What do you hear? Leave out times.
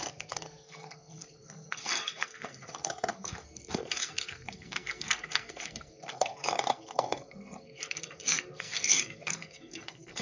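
A dog eating large dry kibble from a metal bowl: irregular crunching, with pellets and bowl clinking and rattling as it eats.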